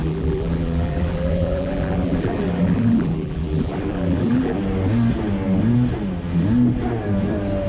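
Sea-Doo GTI 720's two-stroke engine running at speed, its pitch rising and falling over and over, with water rushing and spraying against the hull.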